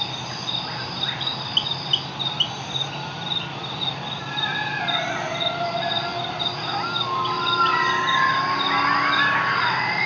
McKinney Falls State Park, TX, USA - Midnight Coyotes
Recorded with a pair of DPA 4060s and a Marantz PMD661